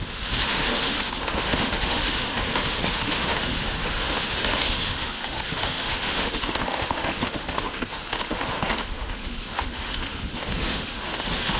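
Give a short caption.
Mountain bike descending a muddy dirt trail: wind buffeting the camera microphone as a constant low rumble, with tyre noise and the bike clattering over bumps.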